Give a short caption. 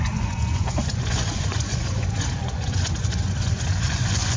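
Young long-tailed macaque giving faint, bleat-like cries while an adult monkey grabs and tussles with it, over the rustle and crackle of dry leaves.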